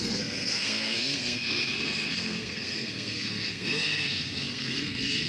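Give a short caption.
Motocross bikes on a dirt track, engines revving up and down through the gears, the pitch repeatedly rising and dropping.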